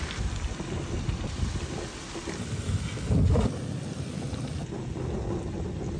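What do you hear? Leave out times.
Chicken thighs sizzling in hot oil in a cast-iron skillet, with a few sharp clicks and knocks along the way.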